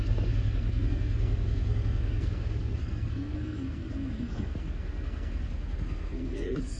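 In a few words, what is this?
hum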